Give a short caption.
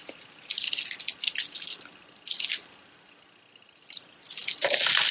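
Strands of plastic beads clattering and rustling as a necklace is handled, in several short bursts.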